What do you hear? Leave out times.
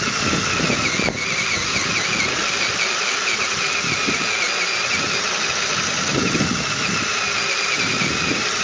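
HPI radio-controlled rock crawler's electric motor and gearbox whining steadily as it drives over grass, heard up close from a camera on the crawler.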